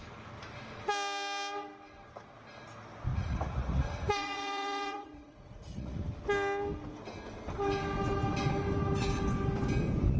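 Iowa Traction Railroad steeple cab electric locomotive No. 50 sounding its chime horn in the grade-crossing pattern of long, long, short, long, the last blast held longest. Between and under the blasts comes the low rumble of the tank-car train rolling past.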